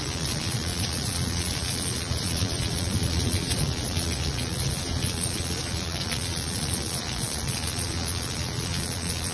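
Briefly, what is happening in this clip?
Torrential rain pouring down steadily onto a street, a constant, even hiss of heavy rain.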